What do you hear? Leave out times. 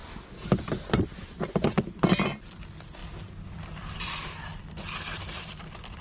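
Camping cooking gear being handled on a boat's plastic deck case.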